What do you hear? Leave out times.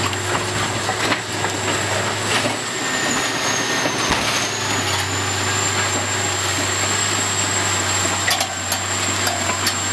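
Caterpillar D11N crawler dozer working under load: a steady, deep diesel engine drone with a thin high whine above it.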